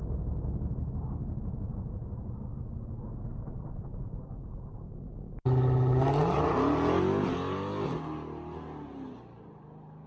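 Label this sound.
car engine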